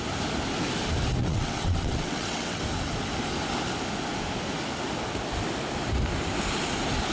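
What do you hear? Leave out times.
Ocean surf washing and breaking against the base of a lava-rock sea arch and cliff, a steady rushing wash, with wind buffeting the microphone in low gusts several times.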